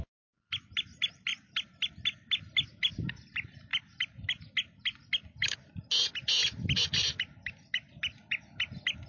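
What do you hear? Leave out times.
Caged black francolin calling.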